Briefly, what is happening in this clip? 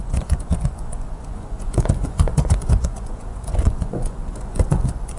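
Typing on a computer keyboard: irregular, unevenly spaced key clicks as a short command is typed and entered.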